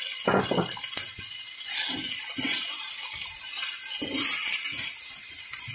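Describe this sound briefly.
Spatula stirring chunks of meat and spices around a frying pan.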